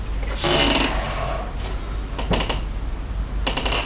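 A painter's breath and the small clicks and taps of brush and palette being handled at a paint trolley: a short breathy noise about half a second in, then two quick clusters of clicks, one past the halfway mark and one near the end, over a low steady hum.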